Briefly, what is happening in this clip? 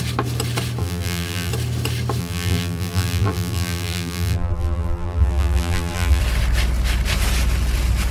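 A plastic-gloved hand tossing soy-sauce noodles and seasoned dried radish greens in a glass mixing bowl: wet squishing and glove crinkling with a run of small sharp clicks.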